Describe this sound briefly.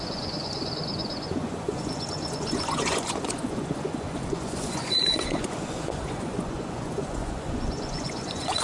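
Water bottle with a pre-filter held down in a small creek and filling, with water splashing and gurgling in a few short bursts.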